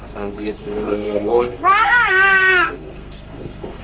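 A small child's high-pitched cry, about one second long, starting about two seconds in and sagging slightly in pitch at the end, over background talk.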